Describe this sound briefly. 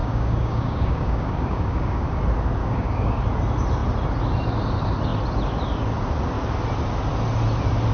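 Steady outdoor ambience, an even hiss over a low rumble.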